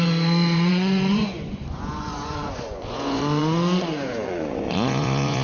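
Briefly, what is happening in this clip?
Small two-stroke engines of 1/5-scale gas RC trucks running, revving up and easing off again and again as they are driven.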